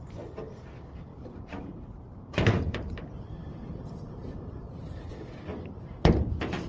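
Handling knocks as a rubber sunroof drain hose and a thin metal fitting are worked by hand against a car's roof: two sharp knocks, about two and a half seconds in and again near the end, over a steady low background rumble.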